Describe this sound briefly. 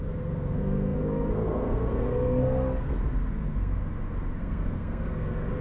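Ford Mustang Shelby GT350's 5.2-litre flat-plane-crank Voodoo V8 running with a low steady rumble.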